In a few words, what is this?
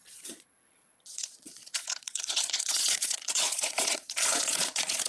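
card pack wrapper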